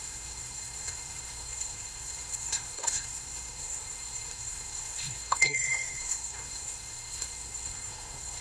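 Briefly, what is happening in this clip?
Minced garlic sizzling in oil in a non-stick frying pan, a steady hiss. A few sharp clinks and knocks of a utensil or container against the pan come through it.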